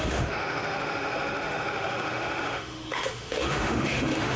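Claw machine's motor whirring steadily as the claw travels, then a few knocks and clattering about three seconds in as the open claw comes down against the cardboard mask boxes.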